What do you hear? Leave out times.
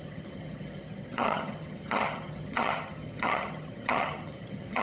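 Chef's knife cutting tempeh into small cubes on a plastic cutting board.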